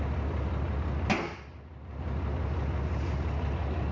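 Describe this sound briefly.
Tri-axle dump truck's diesel engine running steadily under the raised, emptying bed.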